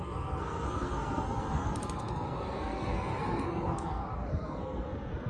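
Steady rush of wind and road noise from riding on a motorcycle, loud and even, cutting off abruptly near the end.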